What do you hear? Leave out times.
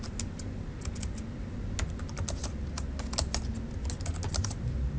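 Typing on a computer keyboard.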